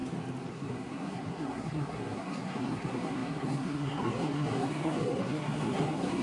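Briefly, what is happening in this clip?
Vintage double-deck electric tram running along its rails past the listener: a steady motor hum with wheel and rail noise and scattered clicks.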